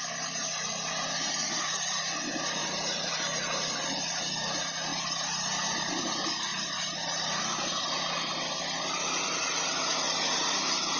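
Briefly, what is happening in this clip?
Neva MB-2 walk-behind tractor's petrol engine running steadily at high speed, driving a Zarya rotary drum mower through grass and weeds.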